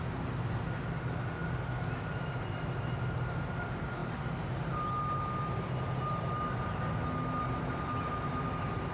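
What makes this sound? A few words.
machinery drone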